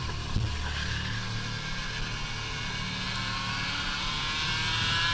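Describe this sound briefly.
Racing kart's two-stroke engine heard onboard at speed.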